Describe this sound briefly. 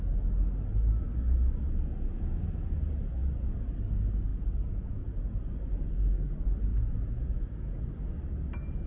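City street traffic.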